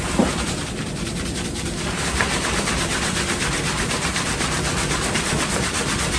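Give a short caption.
Hands scrubbing a foamy, shampoo-lathered scalp.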